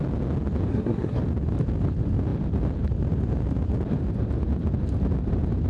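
Strong wind buffeting the microphone, a loud, steady low rumble.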